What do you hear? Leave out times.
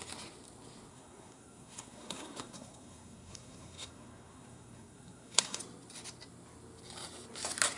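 Mostly near silence, with faint rustles and a few small clicks as a paper instruction booklet is handled and its pages turned.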